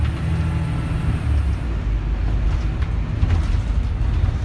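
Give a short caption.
MAN 14.240 bus's six-cylinder diesel engine running under way, heard from inside the passenger saloon as a steady low rumble.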